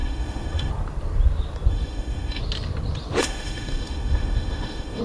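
A 9-iron striking a golf ball: one sharp click about three and a half seconds in, over a low steady rumble.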